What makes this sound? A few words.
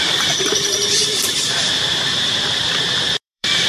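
insects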